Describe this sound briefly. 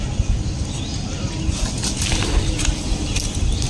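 Small wood fire being lit and fed with dry sticks: scattered snaps and crackles over a low, uneven rumble that swells and fades several times.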